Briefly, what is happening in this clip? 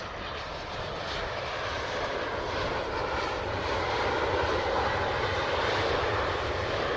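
Boeing 737-800's CFM56 jet engines landing.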